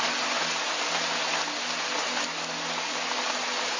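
Steady rain falling, a dense even hiss of many drops, with a faint low steady hum beneath it.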